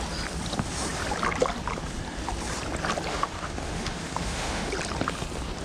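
Double-bladed kayak paddle stroking through calm canal water: steady sloshing with scattered drips and small splashes from the blades as they dip and lift.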